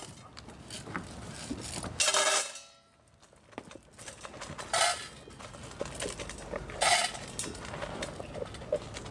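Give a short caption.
Metal feed bowls clinking and knocking as feed is scooped into them and goats eat from them.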